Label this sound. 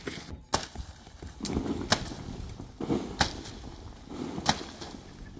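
digging tool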